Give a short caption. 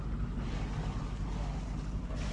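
Wind buffeting the microphone over waves washing past a sailboat at sea, a steady rush with a low rumble and a faint steady hum underneath.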